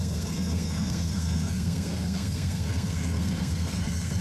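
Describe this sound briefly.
Embraer A-29 Super Tucano turboprop engines running on the ground at low power: a loud, steady propeller drone with a high hiss above it.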